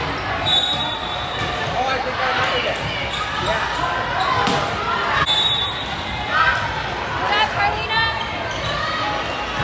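Volleyball rally in a gymnasium: players calling and spectators talking throughout, with a sharp ball contact about halfway, all echoing in the hall.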